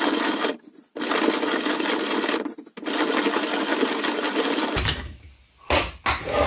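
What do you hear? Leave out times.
Antique hand-cranked coffee grinder milling dehydrated corn kernels into corn meal. It starts with a short rattle of kernels poured into the hopper.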